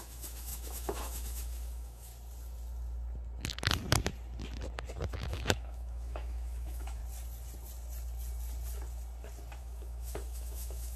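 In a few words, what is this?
cat toy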